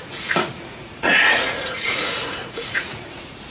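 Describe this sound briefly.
A man's heavy breathing from exertion.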